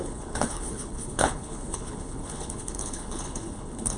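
Paper and sticker sheets being handled and peeled by hand: a few sharp clicks in the first second and a half, then a run of fine rapid crackly ticks.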